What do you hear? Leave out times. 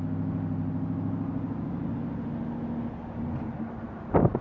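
A pickup truck's engine runs steadily, heard from inside the cab.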